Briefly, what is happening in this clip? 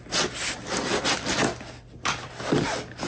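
Cardboard box being opened by hand: an irregular run of scraping, rasping strokes as the tape and cardboard are cut and worked.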